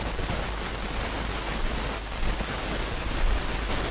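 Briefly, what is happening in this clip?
Steady hiss with a fluttering crackle and a low hum underneath: constant background noise from the recording.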